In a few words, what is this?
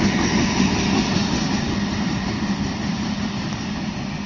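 freight train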